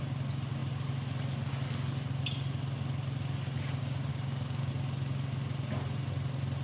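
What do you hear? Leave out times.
Caterpillar ultra-high-reach demolition excavator's diesel engine running steadily with a deep drone, with a few faint cracks and knocks of concrete being broken up by its jaws.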